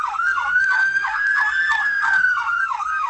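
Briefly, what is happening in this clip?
Two fire engine sirens sounding together.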